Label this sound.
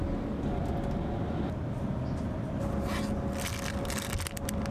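bus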